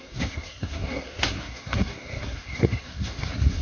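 Footsteps on a dirt woodland path strewn with leaves, a soft, uneven thud about every half second.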